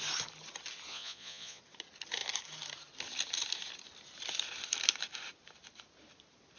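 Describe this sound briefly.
Paper and fabric rustling and crinkling in irregular short bursts as pattern pieces, tracing paper and fabric are handled.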